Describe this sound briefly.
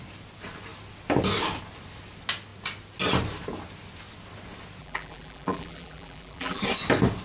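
Pasta being tossed and stirred in a stainless steel saucepan.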